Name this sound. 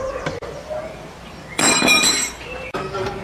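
angle grinder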